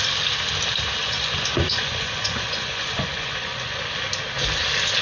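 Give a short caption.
A pot of hot oil sizzling as pieces of food are dropped in to deep-fry.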